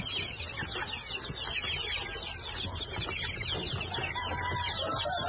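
A pen of young chickens peeping rapidly, with a few lower clucking calls from about four and a half seconds in, over a steady high hiss.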